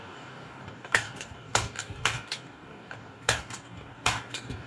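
Staple gun firing staples to fasten a rexine seat cover to a two-wheeler's plastic seat base: a series of about eight sharp snaps at irregular intervals, starting about a second in.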